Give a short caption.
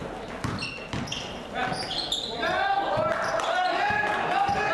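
Basketball dribbled on a hardwood gym floor during play, echoing in the hall, among spectators' and players' voices.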